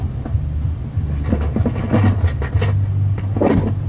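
Rustling and scratching of hair being handled while hair clips are fitted into it, with one sharp click about three and a half seconds in and a low steady hum underneath.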